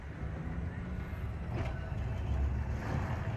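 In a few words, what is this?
tram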